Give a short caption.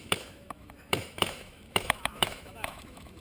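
Paintball markers firing: sharp pops in irregular bursts and quick strings throughout.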